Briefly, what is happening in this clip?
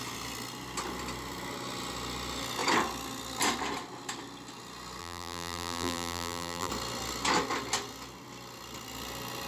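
Kobelco Yutani hydraulic excavator's diesel engine running under load, with scattered clanks and knocks from the arm, bucket and tracks as the machine, bogged down in mud, works to free itself.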